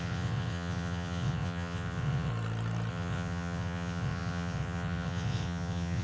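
Old farm tractor's engine running at a steady speed while the tractor drives along, a low, even engine note.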